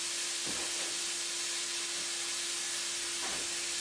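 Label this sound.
frying food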